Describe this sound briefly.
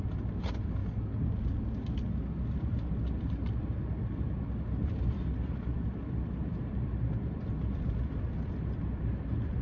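Steady low engine and road rumble heard from inside a truck cab cruising along a dual carriageway.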